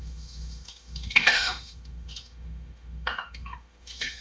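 Metal spatula scraping and clinking against a metal wok while scrambled egg is scooped out: a few short, separate scrapes, the loudest about one and a half seconds in.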